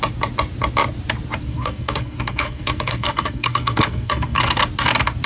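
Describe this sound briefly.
EVGA X17 gaming mouse scroll wheel being rolled by a fingertip.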